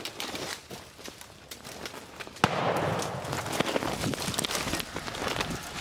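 A single gunshot about two and a half seconds in, after soft rustling and clicking. A louder rough, rustling noise follows the shot.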